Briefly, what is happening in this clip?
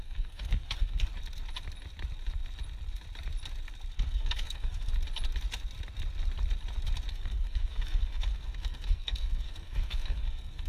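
Mountain bike ridden fast down a bumpy dirt trail: a steady low rumble of wind on the chest-mounted camera's microphone, under tyre noise and the bike's frequent irregular rattles and clacks over the bumps.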